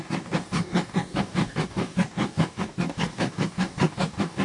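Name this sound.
steam locomotive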